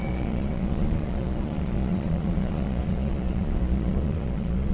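Steady hum and rumble of an underground metro station platform, with a constant low drone from ventilation and a train standing at the platform.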